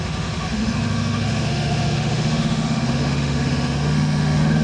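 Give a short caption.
Off-road truck's engine running at low revs as it works up a rock ledge.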